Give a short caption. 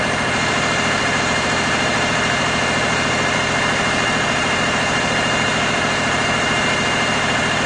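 Steady drone of engines running at idle from the rescue equipment: a portable hydraulic rescue power unit and a fire engine, with a few steady whining tones.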